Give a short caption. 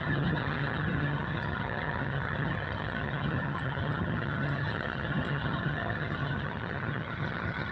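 Large wooden fishing boat's inboard engine running steadily as the boat gets under way.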